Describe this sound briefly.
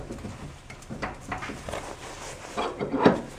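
Metal parts of a Can-Am ATV's front CV axle and wheel hub being handled during refitting: scattered clanks and knocks with handling noise in between.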